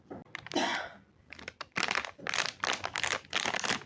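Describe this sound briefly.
Crinkling of a plastic Chupa Chups Bites candy packet handled in the hands.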